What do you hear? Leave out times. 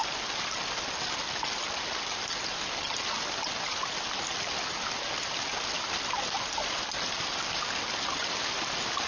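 Heavy rain falling steadily on a camping tent roof: an even hiss with many distinct drop taps scattered through it.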